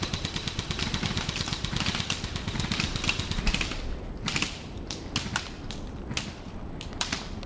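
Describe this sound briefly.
Airsoft guns firing.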